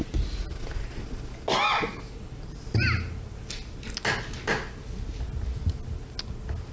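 A person coughing, two loud coughs a little over a second apart, about one and two and a half seconds in, followed by a few faint clicks.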